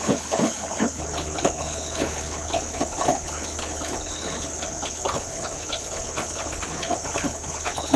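Sow eating dry feed from a plastic bowl: irregular crunching and chewing clicks.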